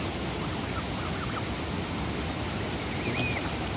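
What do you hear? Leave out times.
Steady rushing of a waterfall, with a few faint, short high peeps from Canada goose goslings now and then.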